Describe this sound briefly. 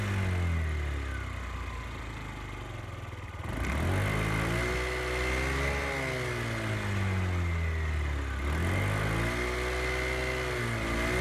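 50cc moped scooter engine idling and revved over and over with throttle blips, its pitch rising and falling again and again.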